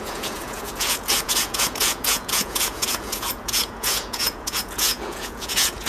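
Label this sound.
sandpaper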